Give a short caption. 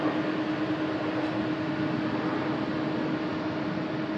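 Boeing 737-800's CFM56-7B jet engines running at low thrust as the airliner taxis onto the runway and lines up: a steady drone with a constant hum.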